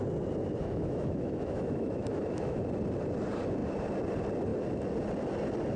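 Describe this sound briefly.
2007 Triumph Sprint ST 1050 at a steady cruise: its three-cylinder engine running under a heavy rush of wind over the microphone.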